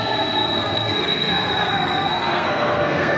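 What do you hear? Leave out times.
Basketball bouncing on a hardwood gym floor as it is dribbled, over the echoing chatter of voices in the gym.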